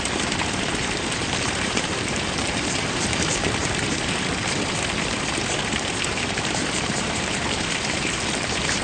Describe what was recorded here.
In the farmland, The sound of water, Very hot weather, Zoom H2n MS+ XY